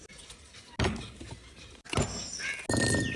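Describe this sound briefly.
The last few strikes of a stone pestle pounding in a marble mortar.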